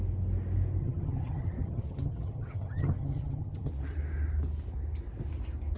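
Footsteps and light knocks of someone walking through a large warehouse over a steady low hum, with a sharp click and a short rising squeak about two and a half seconds in.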